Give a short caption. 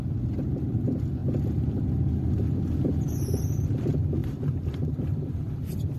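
Inside a moving car's cabin.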